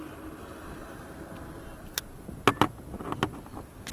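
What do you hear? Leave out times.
Metal hand tools clinking and rattling as they are handled.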